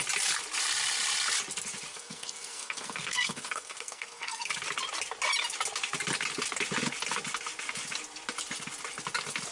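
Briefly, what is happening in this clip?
Scattered squeaks and scuffs from finishing work on a wood floor, a rag wiping and a roller spreading finish over the boards.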